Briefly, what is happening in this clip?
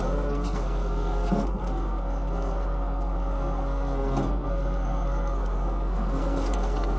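Log skidder's diesel engine running steadily under load as the machine drives, heard close up from the operator's seat.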